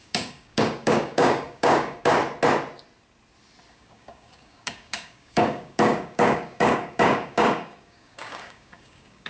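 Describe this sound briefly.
Wooden mallet knocking on chestnut boards as a doweled chest is assembled.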